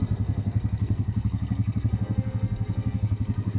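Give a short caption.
An engine idling steadily, with a low hum and an even, fast pulse.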